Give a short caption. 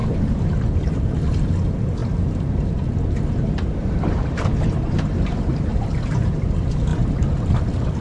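Steady wind noise on the microphone and water washing against the hull of a small boat, with a few faint clicks.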